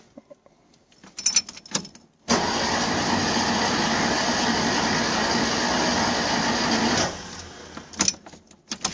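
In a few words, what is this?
starter motor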